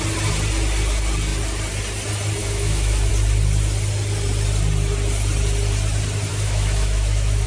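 Automatic filter assembly machinery and its vibratory bowl feeder running together: a steady low buzz that does not let up.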